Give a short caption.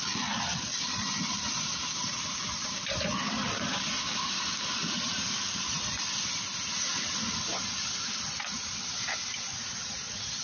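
Steaks sizzling on the grate of a charcoal kettle grill over flaring coals.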